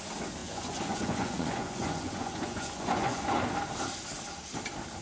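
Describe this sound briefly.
Saddle-tank steam locomotive 'Slough Estates No. 3' passing at low speed with a carriage: steam hissing steadily.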